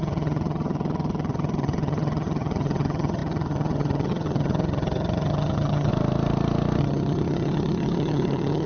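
Predator 212 Hemi single-cylinder engine on a minibike, fitted with a Tillotson 212 cam, header pipe and the governor removed, running hard under riding load. Its pitch climbs slowly from about five seconds in as the bike speeds up.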